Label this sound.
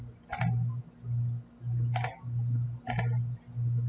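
computer mouse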